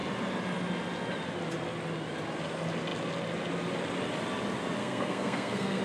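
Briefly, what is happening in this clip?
McCormick X8.760 tractor's diesel engine pulling a loaded Penta silage trailer, the engine note stepping up and down in pitch.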